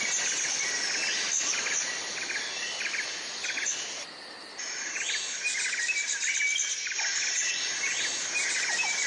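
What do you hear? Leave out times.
Nature ambience: many birds chirping and calling over a steady high insect drone.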